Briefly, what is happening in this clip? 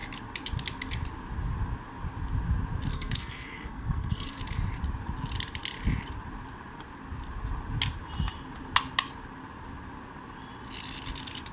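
Metal blade scraping a white slate pencil: runs of short, dry scraping strokes in uneven bursts, with an occasional sharp click.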